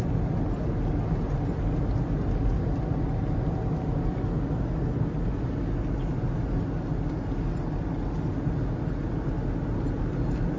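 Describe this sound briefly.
Steady low rumble of road and engine noise inside a car's cabin while driving.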